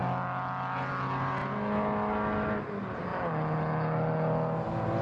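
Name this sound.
race car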